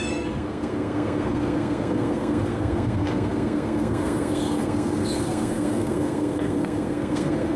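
Passenger train standing at the platform, its underfloor equipment giving a steady hum: one held tone over a low rumble.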